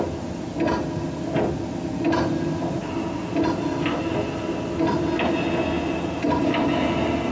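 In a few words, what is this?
video soundtrack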